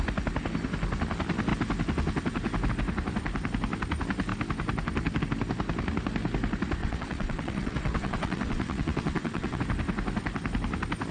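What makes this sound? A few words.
helicopter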